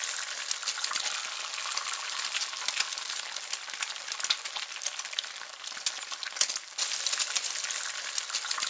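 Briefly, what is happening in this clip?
Salmon fillets frying in hot oil in a pan.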